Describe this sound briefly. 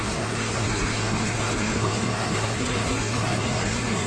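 Farmtrac 60 Classic tractor's three-cylinder diesel engine running steadily under load, driving a GS rotavator through the soil.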